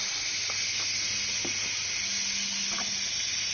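Steady hiss of corona discharge from the Zenith 25MC36 colour TV's high-voltage section, over a low hum, with a few faint ticks. The high voltage appears to be running too high with the solid-state rectifier, or its regulation is not working.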